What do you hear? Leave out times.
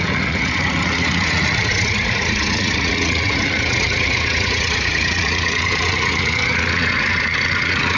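Diesel engines of a JCB 3DX backhoe loader and an Eicher 480 tractor running steadily.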